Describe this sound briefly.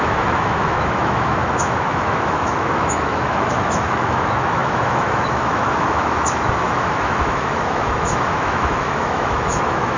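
Steady outdoor ambience.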